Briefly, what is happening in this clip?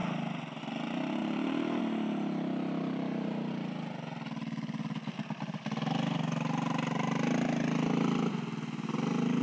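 Honda three-wheeler ATV engine running under load and revving up and down as it churns through slush and icy floodwater.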